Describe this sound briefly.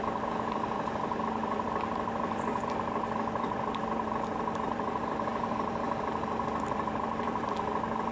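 A fire engine's engine running steadily, a constant hum with a steady whine.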